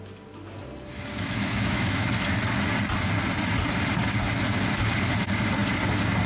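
Onion and tomato pieces sizzling in a nonstick sauté pan as a wooden spatula stirs them, over a steady low hum, with a few light spatula taps. The cooking sound comes in about a second in.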